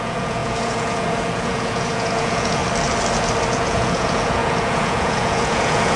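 Greater Anglia Class 720 electric multiple unit approaching along the line, its rumble growing steadily louder, with a steady hum that stops near the end.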